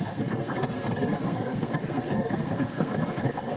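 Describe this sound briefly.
Motorcycle engine running at a steady cruising speed while riding, a continuous even engine note over a constant rush of road and wind noise.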